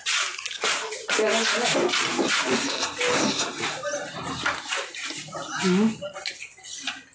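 Close-up chewing of chatpate, a crunchy spicy puffed-rice snack: a quick run of short crisp crunches, with brief murmured voices in between.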